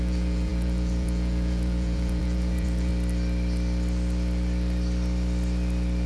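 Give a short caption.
Steady electrical mains hum: a low, unchanging drone with a stack of buzzy higher overtones above it, and nothing else.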